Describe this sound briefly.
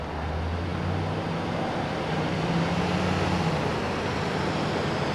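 City street traffic: a steady hum of road noise.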